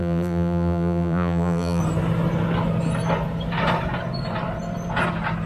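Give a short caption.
CAT D7G crawler bulldozer's six-cylinder diesel engine running steadily as the machine crawls along.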